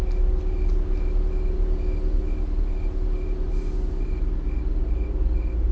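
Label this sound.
background music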